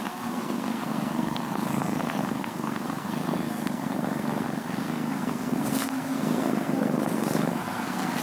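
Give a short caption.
Tabby cat purring steadily while it suckles at its own belly.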